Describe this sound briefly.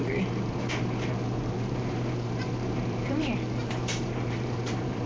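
A steady low hum with scattered small clicks and rustles over it.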